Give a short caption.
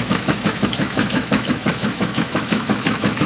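Whirlpool top-load washing machine agitating a load of blankets in water: the motor and agitator running with a quick, even churning rhythm.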